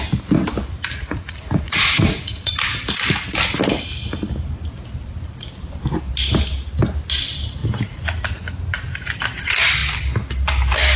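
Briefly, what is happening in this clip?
Glock 19 and Glock 17 pistols being detail-stripped by hand: a quick, irregular run of clicks, clacks and short sliding scrapes of steel and polymer parts.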